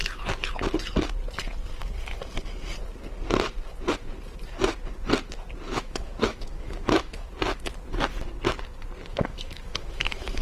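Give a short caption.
Close-miked biting and chewing of shaved blender ice topped with milk powder: a continuous run of crisp, rapid crunches and crackles.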